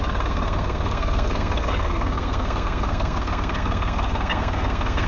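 Swaraj 744 FE tractor's three-cylinder diesel engine running steadily.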